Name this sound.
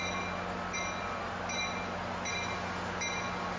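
train bell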